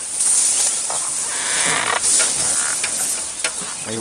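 Dry tall grass rustling and crackling, with creaks, as a riding elephant walks through it.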